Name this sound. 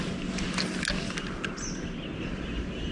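ambience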